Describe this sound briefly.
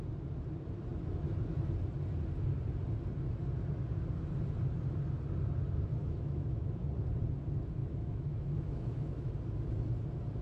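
Car wash dryer blowers running, a loud, steady rumble of rushing air heard from inside the car.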